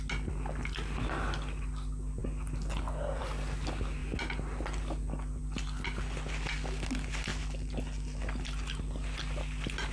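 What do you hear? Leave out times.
Two people eating instant noodles and pork momos close to the microphone: chewing, with many irregular small clicks and smacks.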